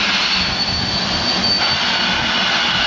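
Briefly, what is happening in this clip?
BR Standard Class 5 steam locomotive with its cylinder drain cocks open, steam hissing loudly from both cylinders as it moves slowly forward.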